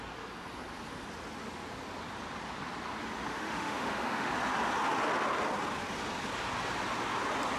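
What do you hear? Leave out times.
Police car sirens over the noise of passing road traffic.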